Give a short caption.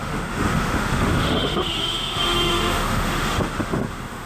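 Road noise heard from inside a moving vehicle: a constant engine and tyre rumble with frequent knocks and rattles.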